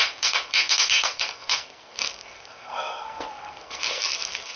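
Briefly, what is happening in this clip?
Bubble wrap being popped between the fingers.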